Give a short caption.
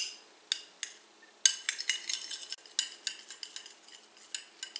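A metal spoon beating raw eggs in a small ceramic bowl: irregular clinks of the spoon against the bowl, each ringing briefly, some in quick runs.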